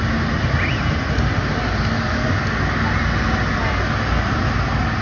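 A jet airliner taxiing, its engines running steadily, with the chatter of a crowd of people.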